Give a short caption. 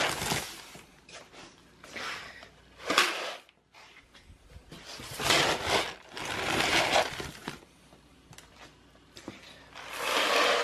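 Dry hay rustling and crunching as it is pulled and tossed for goats, in four bursts separated by brief pauses with small clicks.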